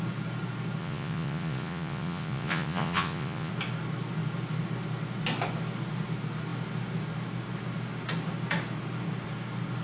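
Steady low hum of a kitchen appliance fan, with several scattered sharp clinks of a metal spoon against a roasting pan as diced chicken is stirred into the vegetables.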